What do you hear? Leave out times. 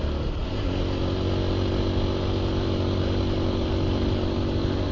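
Motorcycle engine heard from the rider's seat.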